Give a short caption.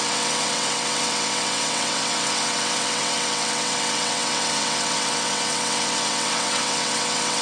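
CNC mill spindle running steadily as a twist drill feeds slowly down into a plywood board: an even, unchanging machine whine.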